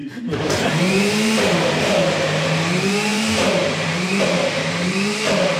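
Countertop jug blender running, blending a thick, creamy cheesecake filling. The motor starts about half a second in, and its pitch wavers up and down about once a second as it works through the mixture.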